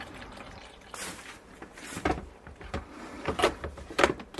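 Water trickling into the tank of a siroca coffee maker with a built-in bean grinder, then a string of irregular clicks and knocks as the mill container and parts on top of the machine are handled and set in place.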